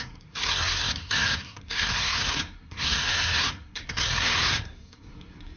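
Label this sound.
impact wrench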